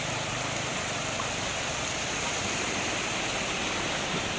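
Floodwater rushing steadily across a flooded road, with the wash of a pickup truck's wheels pushing through it.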